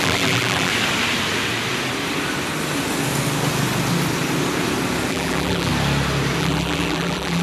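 Steady rain falling on a wet road, with a motorcycle engine humming as it comes up the road and passes. Its low rumble is loudest over the last two or three seconds.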